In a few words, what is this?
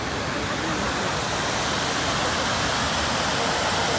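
waterfall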